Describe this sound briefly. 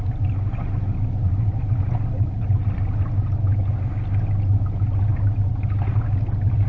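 Boat motor running at a steady speed, a constant low hum, with a few brief knocks and clatters from gear being handled on the deck.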